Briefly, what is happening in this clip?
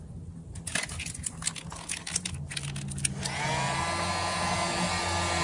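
A few light clicks.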